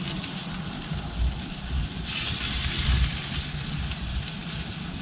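Gas grill running with a low steady rumble, and a brief sizzle about two seconds in as sauce is brushed onto skewered fish on the hot grate.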